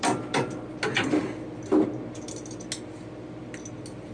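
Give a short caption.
Drafting tools handled on a drawing table.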